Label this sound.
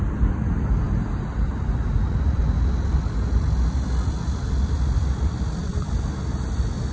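cicada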